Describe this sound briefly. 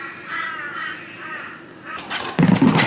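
A few faint repeated calls.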